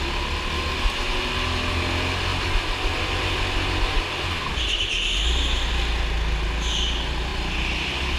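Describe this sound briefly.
Racing kart engine running hard, its pitch rising and falling as the driver accelerates and backs off through the corners, heard onboard with heavy low rumble from vibration on the camera.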